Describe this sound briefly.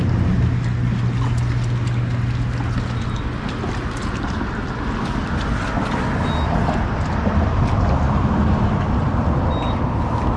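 A motor engine running steadily with a low hum under a noisy background.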